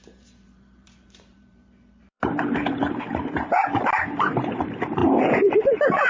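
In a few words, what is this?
dog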